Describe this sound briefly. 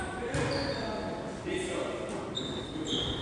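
Volleyball being played in a gymnasium: repeated thuds of the ball being struck and hitting the wooden floor, echoing in the hall, with players' voices calling out.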